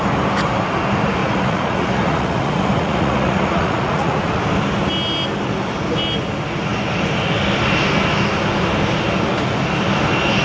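Boeing 737-800's CFM56-7B jet engines running with a steady rush and low hum as the airliner rolls out on the runway after landing. A faint high whine comes in about seven and a half seconds in.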